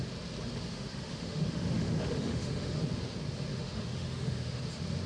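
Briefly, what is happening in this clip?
Heavy rain hitting a car's roof and windows, heard from inside the cabin as a steady wash of noise, with the car's engine humming low underneath.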